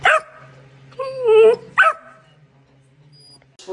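Puppy barking: two short, sharp yaps about a second and a half apart, with a longer, drawn-out bark between them.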